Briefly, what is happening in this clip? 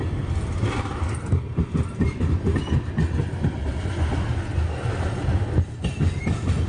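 Coal gondola cars of a freight train rolling past close by: a steady heavy rumble of steel wheels on rail, with repeated clacks as the wheels cross rail joints and a few brief faint wheel squeaks.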